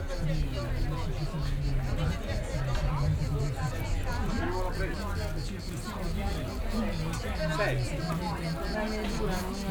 alassio, via giovanni batista, weekly market
fruits, meats and vegetable sellers on the weekly market
soundmap international: social ambiences/ listen to the people in & outdoor topographic field recordings
25 July 2009, 18:20